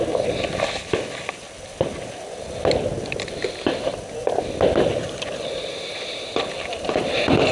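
Irregular sharp clicks and knocks of gear being handled, with footsteps on dirt.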